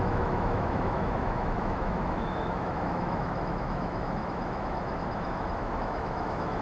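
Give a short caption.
Steady outdoor background noise, an even rumbling hiss, with a faint high pulsing trill over it and two brief high chirps later on.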